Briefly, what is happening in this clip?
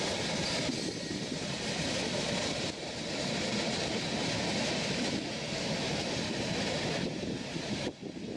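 Freight train cars, mostly tank cars and covered hoppers, rolling past with steel wheels running on the rails: a loud, steady rumble and rattle that dips briefly a few times.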